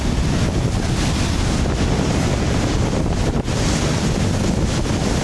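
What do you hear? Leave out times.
Ocean surf breaking and washing over a rocky shoreline, with steady wind buffeting the microphone.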